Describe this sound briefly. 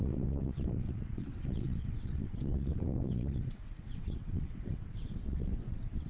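Wind buffeting the phone's microphone in uneven gusts, with birds chirping and singing steadily in the background.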